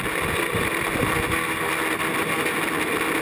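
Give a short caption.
Parallax ELEV-8 quadcopter's electric motors and propellers whirring steadily, heard close up from a camera mounted on the craft as it descends.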